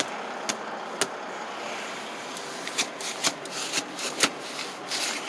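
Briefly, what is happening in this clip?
Steady vehicle noise with no clear pitch, broken by a few scattered sharp clicks and taps.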